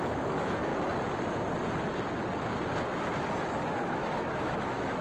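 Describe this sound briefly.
Steady rush of wind on the microphone and road noise from a moving motorcycle.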